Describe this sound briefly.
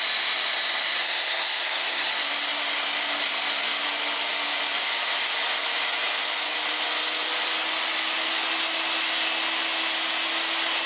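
Electric motor and saw chain of an old IE-5607 chain mortiser, switched on at once and running steadily while it cuts a slot into a pine board. Its pitch dips briefly a few times as the chain is fed into the wood.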